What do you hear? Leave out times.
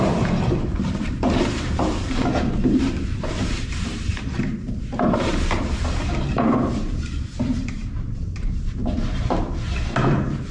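Long thin wooden rolling pins rolling and rubbing over dough on round wooden boards as tiri flatbread dough is rolled out, with frequent irregular wooden clacks and knocks.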